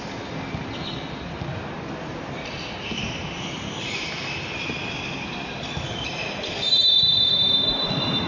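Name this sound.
whistle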